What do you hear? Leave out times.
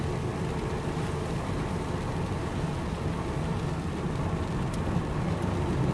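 Steady low rumble of a car's engine and tyres on a wet road, heard from inside the car, with faint ticks of raindrops hitting the car.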